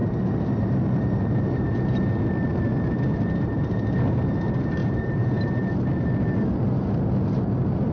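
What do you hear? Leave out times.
Steady loud road, tyre and wind noise of a police patrol car driving at about 110 mph, heard from inside the car.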